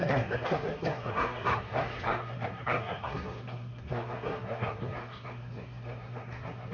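A dog panting quickly in excitement, a fast run of short breaths that grows fainter over the last few seconds.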